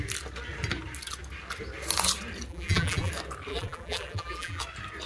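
A person chewing a mouthful of rice and fish, with soft wet mouth sounds and small clicks; a louder, sharp sound stands out a little over two seconds in.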